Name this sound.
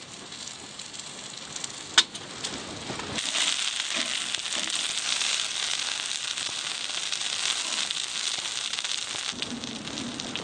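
rain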